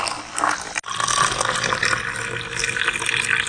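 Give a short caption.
Electric mixer-grinder blending pomegranate seeds with sugar and water.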